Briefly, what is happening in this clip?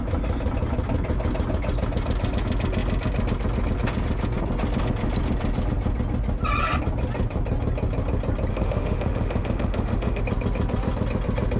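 1948 Field Marshall Series 2's 5.1-litre single-cylinder two-stroke diesel engine running steadily as the tractor drives slowly, with a rapid, even beat from its single cylinder.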